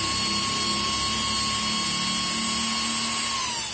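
12-volt brushed DC motor from a cordless drill, spinning unloaded with a steady high whine, here running in reverse. About three seconds in, the power is cut and the whine falls in pitch as it winds down.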